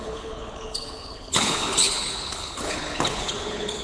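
Badminton rally in a large echoing hall: a run of sharp racket strikes on the shuttlecock, about five, with the two loudest about a second and a half and two seconds in.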